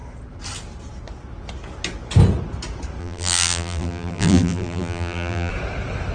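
Handling noise: a sharp knock about two seconds in, a short swishing hiss a second later and another knock about four and a half seconds in, with a few faint clicks before them.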